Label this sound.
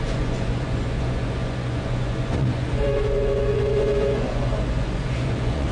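horn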